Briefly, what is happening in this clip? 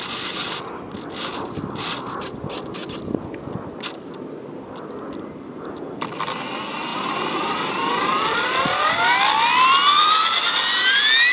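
Align T-Rex 450 Sport electric RC helicopter spooling up, heard from its onboard camera. After a few clicks.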